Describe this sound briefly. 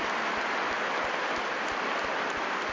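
Congregation applauding steadily.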